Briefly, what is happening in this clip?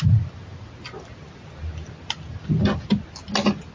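Lego bricks being handled and pressed together by hand: irregular plastic clicks scattered throughout, with brief handling noise.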